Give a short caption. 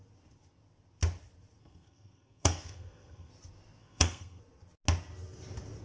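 Bread dough being kneaded by hand on a stone countertop. A dense, rapid rubbing comes first.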